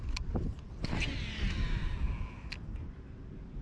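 Baitcasting reel on a cast: a click about a second in as the spool is released, then the spool's whine falling in pitch for over a second as line pays out, and another click near the end as the reel is engaged. A steady low rumble of wind runs underneath.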